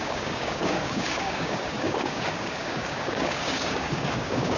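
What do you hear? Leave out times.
Wind buffeting the microphone over choppy open water.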